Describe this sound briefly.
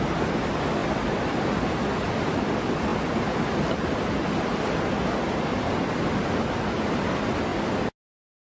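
Small waterfall pouring into a rocky pool.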